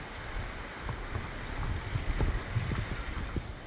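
Surf washing up a sandy beach: a steady hiss of water, with uneven low rumbles of wind on the microphone.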